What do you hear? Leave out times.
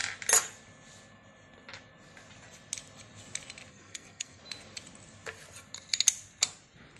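Small metal parts clicking and jingling as a cylindrical sensor's mounting nut and washer are handled and threaded on by hand.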